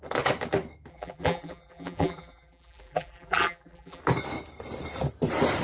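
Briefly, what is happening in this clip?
Packing tape being picked at and torn off a cardboard box, with the cardboard flaps rustling and scraping as it is opened.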